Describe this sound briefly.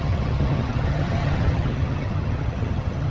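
Street traffic.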